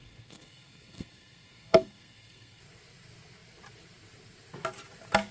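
Sharp knocks of hard objects over a faint steady hiss: one loud clink about one and a half seconds in, then a quick run of clinks and knocks near the end.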